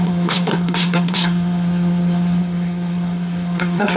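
A pump spray bottle of botanical after-sun face mist being spritzed three times in quick succession, short hissy puffs about half a second apart, over a steady low hum.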